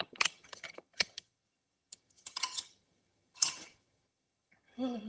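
Crinkling and quick clicks of a foil-lined plastic pickle pouch being opened and handled as a pickle is fished out with a fork. Then a pause, followed by two short crunches of a dill pickle being bitten and chewed.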